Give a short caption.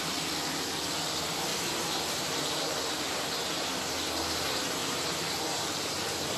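Steady hiss of a plaster spray gun blowing wet gypsum plaster onto a wall with compressed air, with a steady machine hum underneath.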